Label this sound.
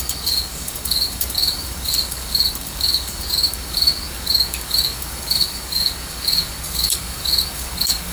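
cricket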